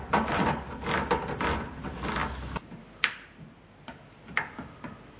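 Hand-held can opener cranking around the rim of a steel can of malt extract: a run of rapid clicks, about four a second, that stops nearly two and a half seconds in. After that come a few scattered light clicks and taps as the cut lid is pried up.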